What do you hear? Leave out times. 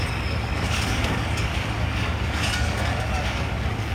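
Passenger train coaches rolling slowly out along the platform: a steady low rumble and hum.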